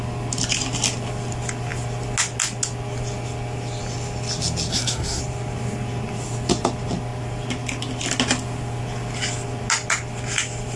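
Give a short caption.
Small pink plastic doll hair accessories (toy combs, toy hair dryer, hand mirror) being handled: scattered light plastic clicks and taps, a few in quick succession, with short scratchy rustles in between.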